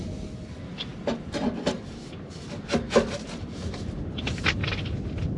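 Irregular knocks, clinks and rustles as tent poles, fabric and pebbles are handled while a tent is pitched on a shingle beach, over a steady low rumble.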